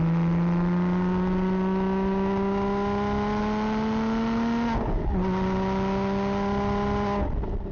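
Subaru WRX STI engine accelerating hard, its pitch climbing steadily for about five seconds. A short break follows as it shifts up, then it pulls again at a lower pitch and fades out near the end.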